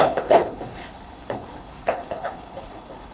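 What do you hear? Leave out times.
Hand wrench working a tight shock absorber mounting nut loose.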